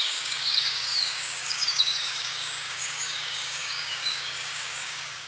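Several small birds chirping and singing over a steady outdoor hiss, fading out near the end.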